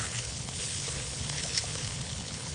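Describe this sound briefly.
Beef short ribs sizzling over charcoal on a small hibachi-style grill: a steady crackling hiss. A few faint clicks come through it as metal tongs turn the meat on the wire grate.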